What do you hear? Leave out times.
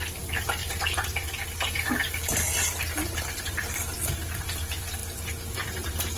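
Chicken pieces frying in oil in a skillet, sizzling and crackling steadily. A few sharp clinks come through.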